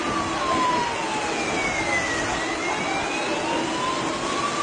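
Wailing siren, its pitch sliding slowly down and back up over about five seconds. A second, higher siren tone follows a similar slide slightly out of step. Both sound over a steady, loud rushing noise with a low hum.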